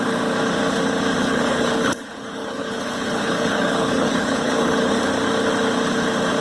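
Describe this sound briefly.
Clausing 5914 metal lathe running under power: its motor and Reeves variable-speed belt drive give a steady mechanical hum.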